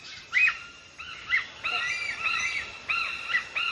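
Several forest birds chirping together: a busy run of short, high, arching notes that overlap and repeat, a few louder ones standing out.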